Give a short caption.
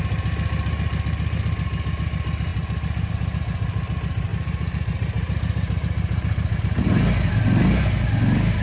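Benda Funrider 125 (Keeway RKV 125 C) motorcycle's 125 cc liquid-cooled V-twin engine idling steadily.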